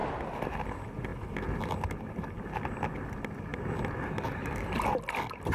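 Choppy sea water sloshing and splashing around a camera held at the surface, starting with a loud rush of water that fades over the first second. A few sharp knocks come near the end.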